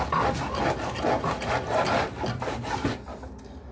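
Knife slicing raw beef on a cutting board: a quick run of sawing, chopping strokes, about four a second, that stops about three seconds in.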